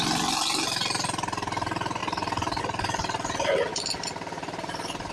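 Small motorbike engine pulling hard for about a second, then running steadily at a lower level while riding along.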